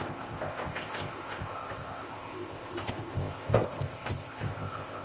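Motor-driven honey extractor spinning frames of comb to sling the honey out: a steady motor hum with scattered light clicks and knocks.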